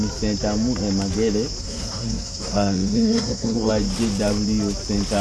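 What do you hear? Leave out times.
Crickets giving a steady high-pitched trill that does not let up, under a man's speech.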